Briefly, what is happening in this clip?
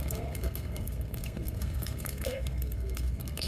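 Dry grass and reeds burning, with scattered sharp crackles over a steady low rumble.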